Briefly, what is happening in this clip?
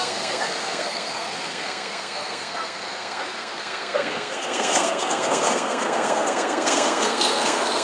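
G-scale model train running on garden-railroad track.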